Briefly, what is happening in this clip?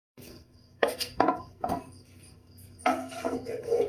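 A metal spoon clinking and scraping against a cooking pan.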